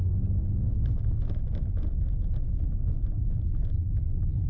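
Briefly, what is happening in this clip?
Cabin sound of a Volkswagen Kombi van driving over a rough unpaved dirt road: a steady low engine and road drone, with frequent short clicks and knocks as it rides over the bumps.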